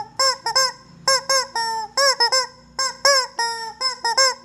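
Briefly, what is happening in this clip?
Rubber screaming-chicken toy squeezed over and over, giving short honking squawks in quick runs of several at a time, with a few brief pauses between runs.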